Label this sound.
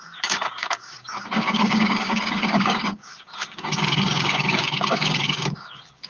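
hand file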